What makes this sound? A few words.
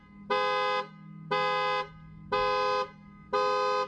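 car horn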